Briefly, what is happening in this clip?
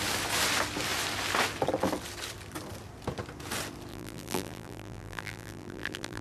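Plastic wrapping crinkling and rustling as a bagged inflatable decoration is pulled from a cardboard box and unwrapped, with a few sharp clicks and knocks of handling.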